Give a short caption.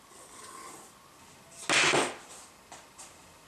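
Handling wooden workpieces on a workbench. It opens with faint scratching strokes as a compass is drawn over a wooden board.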